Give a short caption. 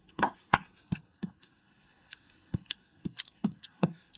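Stone muller knocking and scraping on a flat stone grinding slab (shil-nora) as paste is ground by hand.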